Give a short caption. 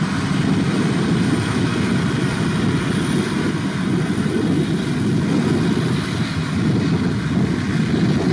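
Heavy farm machinery engines running steadily.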